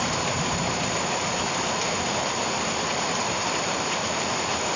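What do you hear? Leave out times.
Steady rain pouring onto leafy garden plants and the ground, with streams of water running off the foliage.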